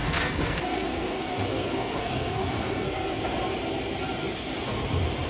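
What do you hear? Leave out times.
Steam machinery running.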